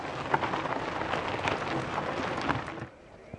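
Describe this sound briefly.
Mountain-bike tyres crunching over loose gravel and stones as riders pass close by, with many sharp clicks of grit and stones.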